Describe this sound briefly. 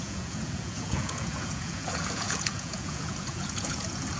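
Water splashing and lapping as monkeys swim in a pond.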